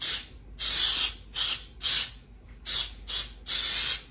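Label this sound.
spray can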